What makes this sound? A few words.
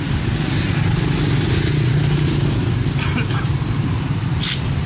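vehicle engine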